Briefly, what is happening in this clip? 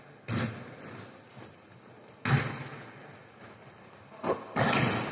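A basketball bouncing on a hard indoor court in irregular thuds that echo in the hall, mixed with short high squeaks of sneakers on the floor.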